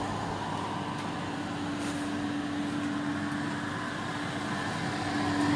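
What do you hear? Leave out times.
Homemade air conditioner built from refrigeration parts running.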